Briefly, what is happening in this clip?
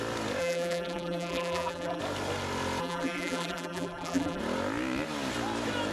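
Several hard enduro dirt bike engines revving in repeated rising and falling bursts as riders fight their bikes up a steep muddy climb, with spectators shouting and talking over them.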